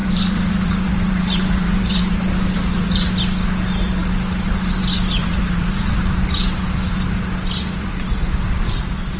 The ambience of the place followed by the bells of the Saint-Maurice d Eschweiler church at 2o clock on a sunday in summer 2011.
Eschweiler, Kirche, Glocken
Die Umgebung des Platzes, gefolgt von den Glocken der St. Mauritius-Kirche in Eschweiler um 2 Uhr an einem Sonntag im Sommer 2011. Die Kirche ist Teil des so genannten Pfarrverbands Kiischpelt.
Eschweiler, église, cloches
L’atmosphère de la place suivi des cloches de l’église Saint-Maurice d’Eschweiler qui sonnent 14h00, un dimanche de l’été 2011.
Project - Klangraum Our - topographic field recordings, sound objects and social ambiences
Eschweiler, Luxembourg, 3 August